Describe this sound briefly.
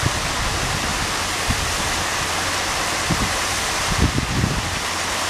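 Steady rush of an artificial waterfall pouring into a pool, with occasional short low rumbles.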